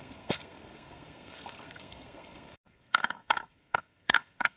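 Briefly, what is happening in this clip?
Shallow river running over stones, with splashes as a basket of chillies is rinsed in the water.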